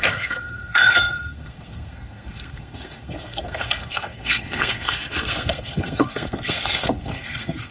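Metal clinks and knocks as the freshly bent spar piece is worked loose from the hydraulic shop press, one with a short metallic ring about half a second in. Then softer rustling and handling noise as the piece and the paper plans are handled.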